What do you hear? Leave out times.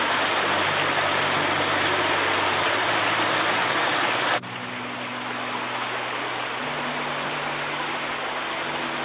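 Shallow rocky river running over stones and small rapids: a steady rush of water.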